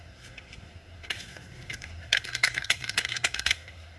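Plastic clicking and rattling of a cheap toy pistol being handled: a couple of single clicks, then a quick run of many clicks lasting about a second and a half.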